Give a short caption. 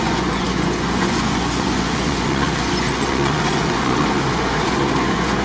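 GAZ-69 off-roader's engine running steadily as it drives along a muddy, waterlogged forest track, heard from inside the cab.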